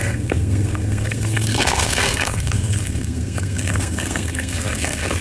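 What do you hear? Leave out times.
Soaked sand-cement chunks being squeezed and crumbled by hand in a tub of muddy water: continuous sloshing and trickling, with gritty crackling as the chunks break apart and wet sand pours back into the water.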